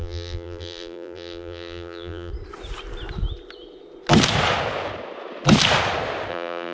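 Two gunshots from a hunting gun about a second and a half apart, each followed by a long fading echo.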